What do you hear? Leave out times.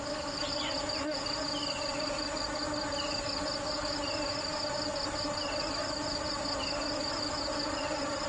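Honeybees buzzing steadily as they forage, with a high pulsing insect trill behind them.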